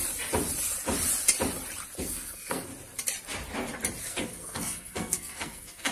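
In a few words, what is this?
wok stirring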